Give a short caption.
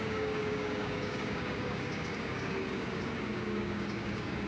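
The MAN D2866UH six-cylinder diesel of a 1993 Sanos S215 city bus, heard from inside the passenger cabin while the bus drives along at speed: a steady, loud drone mixed with road and body noise.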